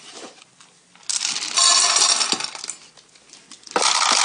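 Dry cat biscuits poured into a stainless-steel food bowl, rattling and clinking against the metal in two pours, the second near the end.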